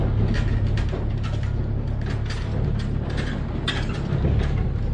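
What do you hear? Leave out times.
Kubota KX40 mini excavator's diesel engine running steadily as the machine tracks along with a load raised on its forks.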